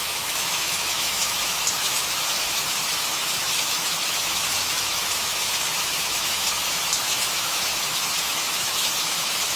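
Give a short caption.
Steady rain falling: an even, unbroken hiss with faint scattered patter.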